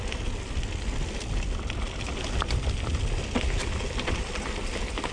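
Mountain bike riding over a rough forest trail: a steady low rumble of wind on the microphone with scattered clicks and rattles from the bike over the ground.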